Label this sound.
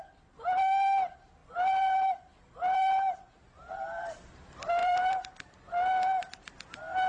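woman crying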